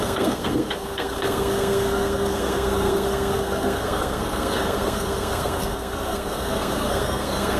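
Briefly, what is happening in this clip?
Heavy diesel engine of construction machinery idling steadily.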